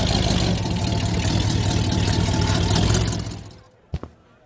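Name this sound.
pickup truck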